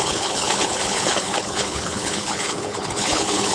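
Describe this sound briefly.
Hoover WindTunnel upright vacuum running over shag carpet, its motor and fan holding a steady drone. Over it runs a dense crackle of dried peas, corn kernels and seed hulls rattling up into the nozzle. The high hiss of the airflow drops away briefly several times.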